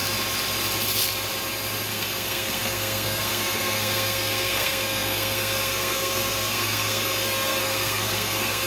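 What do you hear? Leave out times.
Vacuum cleaner running steadily, a high whine over its motor noise.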